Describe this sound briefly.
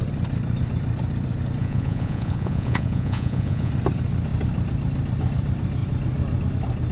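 A fishing boat's outboard motor running steadily at low speed while towing a jet ski.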